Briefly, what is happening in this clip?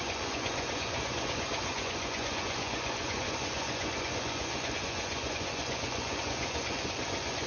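Sawmill saw running steadily while a round log is pushed through it on the saw table.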